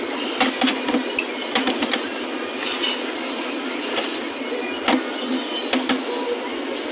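Small steel parts of a knurling tool clicking and clinking against each other as they are fitted together by hand. About a dozen sharp, separate clicks, with a short rattle about two and a half seconds in.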